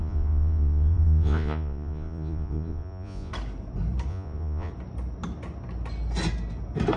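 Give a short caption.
Scattered metal clunks and knocks as a limited-slip differential on a transmission jack is pushed up and worked into its mounts under the car.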